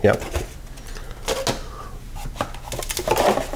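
Cardboard being handled as a folded game board is lifted out of its box, with light scrapes and a few sharp taps of card on card.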